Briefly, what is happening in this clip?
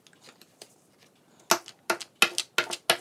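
Rubber brayer rolling block-printing ink back and forth over a masking-tape print plate.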